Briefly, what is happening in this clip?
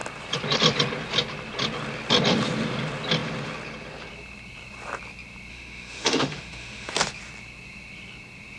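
Night ambience of insects and crickets chirping in short repeated bursts.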